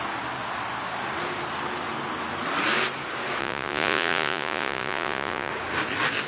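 Son-uva Digger monster truck's engine running hard through a steady loud drone, with brief revs that swell and glide in pitch about three, four and six seconds in.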